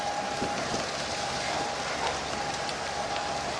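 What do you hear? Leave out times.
Steady harbour ambience: an even hiss of wind and water with a faint hum that comes and goes, and a few small ticks.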